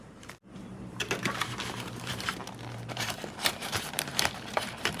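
Thin clear plastic cake box crinkling and crackling as it is handled, a rapid run of small sharp crackles starting about a second in.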